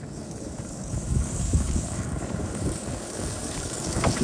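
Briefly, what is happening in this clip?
Longboard with a skateboard stacked on top rolling on asphalt: a low wheel rumble that grows louder as it picks up speed, with wind buffeting the microphone and a few knocks.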